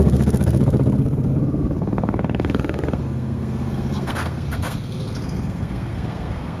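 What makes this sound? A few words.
vehicle engine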